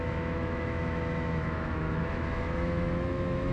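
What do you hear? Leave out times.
Snowmobile engine running steadily under throttle as the sled rides along.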